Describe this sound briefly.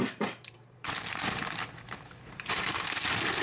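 Kitchen sounds: a pot of water simmering on an induction hob over a steady low hum.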